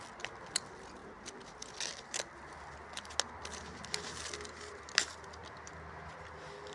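Footsteps on a gritty asphalt path: scattered light clicks and crackles at an uneven pace over a faint background. A faint tone rises slowly in pitch near the end.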